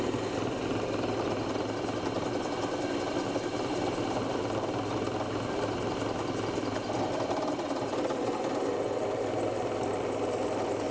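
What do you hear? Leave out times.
Drill press running with a number 4 twist drill boring into a steel channel: a steady motor hum under the sound of the bit cutting steel.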